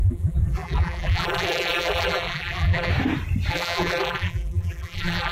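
Small waves washing in and draining back at the water's edge, one swell of hissing wash after another, over a steady low rumble.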